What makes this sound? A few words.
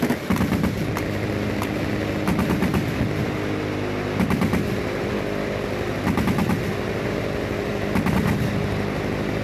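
machine gun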